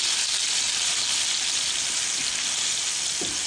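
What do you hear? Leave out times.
Blended chili-and-tomato paste sizzling in hot oil in a nonstick frying pan, with a steady hiss as it is stirred with a plastic spatula.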